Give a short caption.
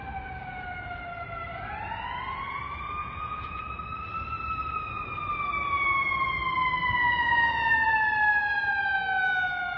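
Fire engine siren sounding a slow wail as it approaches.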